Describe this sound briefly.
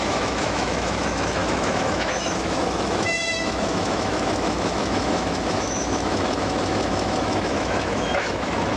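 Soviet multi-section diesel locomotives rumbling past at close range, engines running and wheels clacking over the rail joints.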